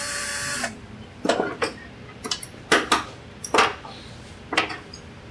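Small cordless drill/driver whirring for a little over a second as it backs a screw out of the scroll saw's lower rocker linkage, stopping about half a second in. This is followed by a scatter of sharp clicks and clunks as metal parts and tools are handled.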